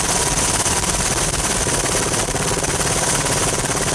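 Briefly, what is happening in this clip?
Helicopter turbine engine and rotor running steadily in cruise, heard from on board: a continuous mechanical noise with a steady whine through it.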